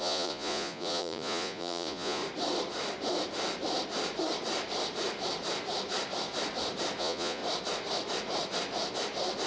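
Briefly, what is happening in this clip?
Rapid, rhythmic, forceful breathing in and out through the nose.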